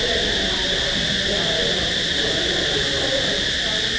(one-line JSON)
{"title": "Angkor Vat", "date": "2006-03-27 15:20:00", "description": "Crickets around the temple.", "latitude": "13.41", "longitude": "103.87", "altitude": "40", "timezone": "Asia/Phnom_Penh"}